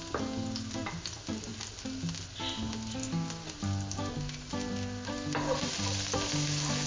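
Chopped garlic sizzling in hot oil in a wok, with light clicks from a wooden spoon stirring it. The sizzle grows louder about five and a half seconds in.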